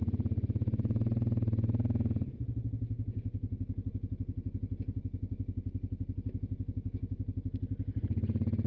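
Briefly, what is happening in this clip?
Honda Rancher 420AT's single-cylinder four-stroke engine running under throttle as the ATV is ridden.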